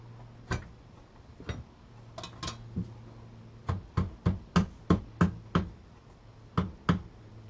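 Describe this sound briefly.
Mallet knocking on the metal bracket of an outboard's power trim and tilt unit, tapping it into place.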